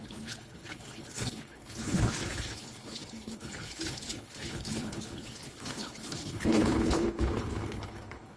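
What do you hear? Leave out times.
Kitchen tap running onto lettuce leaves held under the stream over a plastic colander, as hands rub each leaf clean. Louder splashes come now and then as leaves are turned and shaken in the water.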